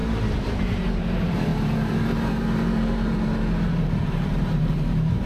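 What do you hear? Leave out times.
Kawasaki KRX 1000 side-by-side's parallel-twin engine running steadily under way, heard from inside the open cab over wind and tyre noise.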